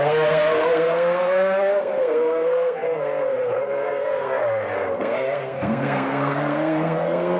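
Rally car engines at full throttle: an MG Metro 6R4's V6 revving hard as it passes close, then other rally cars accelerating down the stage, the engine note falling and climbing again several times with gear changes.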